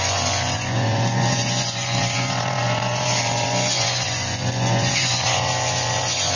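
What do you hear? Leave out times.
Backpack-mounted petrol brush cutter running steadily at high speed, its engine pitch dipping and recovering again and again as the cutting head sweeps through grass.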